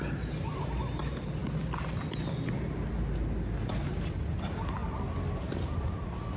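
Tennis rally: sharp racquet strikes on the ball and ball bounces on the hard court, about one a second, over a steady low rumble.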